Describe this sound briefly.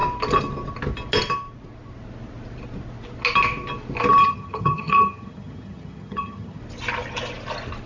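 Smoothie ingredients going into a glass blender jar: a string of knocks and clinks as bottles, tubs and a metal measuring cup are handled and tapped against the glass, some clinks ringing on briefly.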